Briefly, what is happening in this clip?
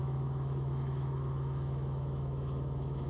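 An engine running steadily at an even speed.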